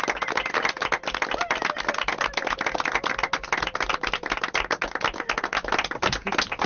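A small group of people applauding, many hands clapping quickly and unevenly, loud throughout.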